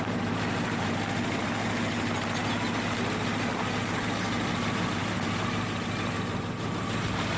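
A car engine idling steadily with an even, low hum.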